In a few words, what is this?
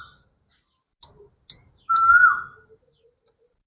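bird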